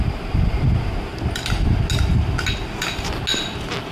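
Grapes tipped from a small bowl into a glass bowl of custard: a low handling rustle, then a quick run of light clinks on the glass, about six or seven over two seconds, from about one and a half seconds in.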